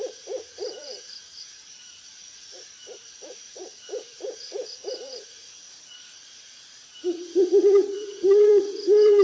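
Owl hooting: two runs of quick hoots, about four a second, then from near seven and a half seconds in, louder, lower arching hoots. A steady high insect drone runs underneath.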